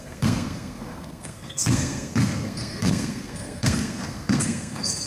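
Basketball bouncing on a wooden gym floor as it is dribbled: a run of echoing thuds, irregularly spaced about half a second to a second apart. Sneakers squeak on the floor from about two seconds in.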